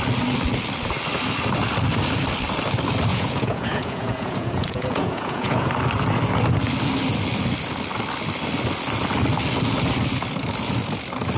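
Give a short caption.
Mountain bike riding over dry dirt singletrack: knobby tyres crunching over dirt, gravel and dry leaves, with the bike rattling and knocking over bumps. Heard from a camera mounted on the handlebars.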